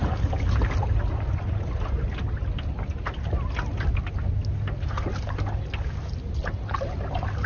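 Canoe paddle strokes in lake water: repeated splashes and drips, over a steady low rumble.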